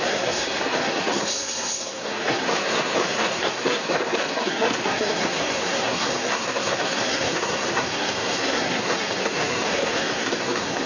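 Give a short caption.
Freight train of covered hopper cars and tank cars rolling past: steady steel-wheel-on-rail noise.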